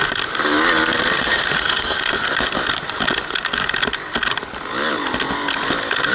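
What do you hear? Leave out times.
Honda CR250 single-cylinder two-stroke dirt bike engine running, its revs rising and falling, mixed with many sharp knocks and rattles.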